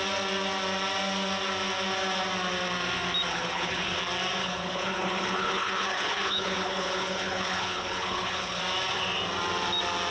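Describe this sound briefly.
RC Timer S1100 octacopter's eight electric motors and propellers droning in hover, with a stack of pitches that keep wavering up and down as the motor speeds change. A few brief clicks are heard along the way.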